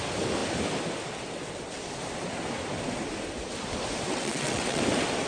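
Sea water rushing and splashing along a moving boat's hull, with wind buffeting the microphone; the rush swells and eases unevenly.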